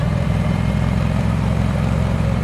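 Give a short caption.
Triumph Speed Twin 900's parallel-twin engine running under way at road speed, heard from the rider's seat.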